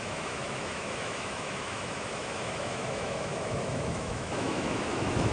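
Strong, gusty wind rushing through tall evergreen trees, with low rumbling from wind buffeting the microphone. The gust builds louder about two-thirds of the way in.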